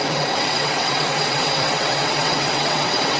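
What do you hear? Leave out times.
Jet engine noise on an aircraft carrier flight deck during flight operations: a steady running sound with a high whine over a low hum.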